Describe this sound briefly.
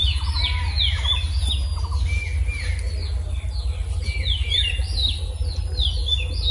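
A flock of small birds chirping in a dense, overlapping chorus of quick falling high calls.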